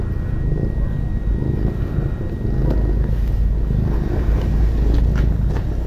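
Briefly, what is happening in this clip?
A cat purring steadily in a low, faintly pulsing rumble while it is stroked.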